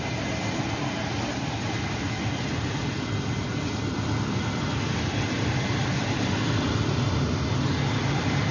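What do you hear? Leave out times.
Concorde's Olympus 593 turbojet engine running on a ground test.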